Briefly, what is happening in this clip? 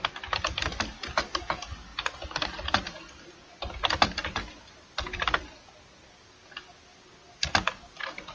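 Computer keyboard typing: runs of quick key clicks in bursts.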